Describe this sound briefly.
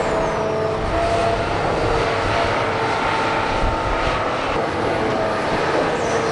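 Hitachi Zaxis 350H excavator's diesel engine working under load, with a whine from the hydraulic pumps that fades and comes back as the boom and bucket move.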